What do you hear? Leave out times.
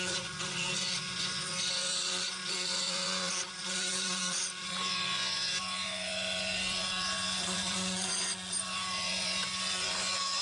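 Milwaukee M18 Fuel cordless oscillating multi-tool cutting off the shims at the cabinet's edge.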